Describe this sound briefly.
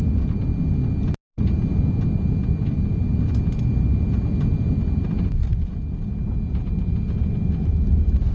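Cabin noise inside an Airbus A340-600 landing: a loud, steady rumble of engines and airflow.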